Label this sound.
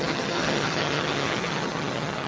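road traffic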